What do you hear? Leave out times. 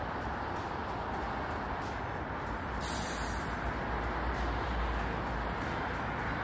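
Steady traffic noise of cars and buses on a multi-lane city road below: tyre and engine hum.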